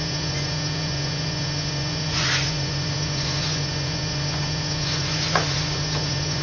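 Steady electrical mains hum, with a brief rustle about two and a half seconds in and a single sharp click about five and a half seconds in.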